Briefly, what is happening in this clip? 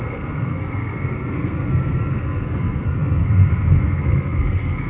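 Cabin sound of a Mercedes E320 CDI turbodiesel on the move.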